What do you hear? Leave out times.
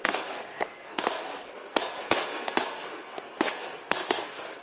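Fireworks display.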